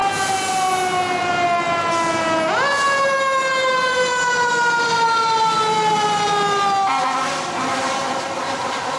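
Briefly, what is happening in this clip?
Fire truck's Federal Signal mechanical siren: it winds up to a wail.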